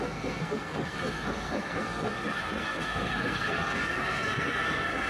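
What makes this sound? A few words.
steam locomotive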